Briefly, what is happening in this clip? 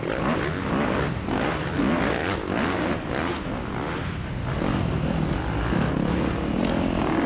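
2016 Kawasaki KX250F dirt bike's single-cylinder four-stroke engine racing flat out, its pitch constantly rising and falling as it revs up, shifts and backs off through turns and jumps.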